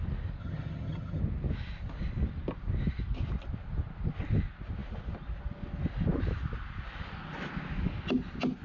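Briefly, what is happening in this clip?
A hammer driving a metal landscape spike through edging into the ground.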